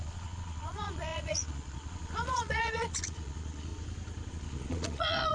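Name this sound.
boat motor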